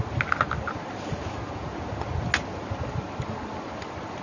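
An eggshell being cracked with a cleaver: a few light clicks in the first second, then one sharp crack about two and a half seconds in.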